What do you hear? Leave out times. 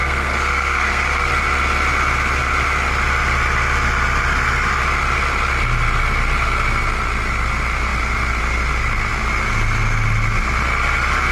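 Paramotor engine and propeller running steadily.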